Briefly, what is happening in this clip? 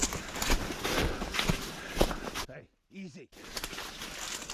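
Footsteps crunching through dry leaf litter and brushing through woodland undergrowth, over a steady high-pitched hiss.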